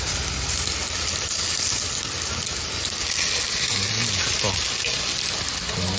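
Sliced pork sizzling on a hot mookata dome grill pan over glowing coals: a steady frying hiss with scattered sharp crackles of fat.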